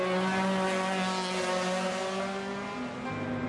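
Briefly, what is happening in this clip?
Race car engines running at high revs, the engine note stepping down and climbing back up several times as the cars lap the circuit.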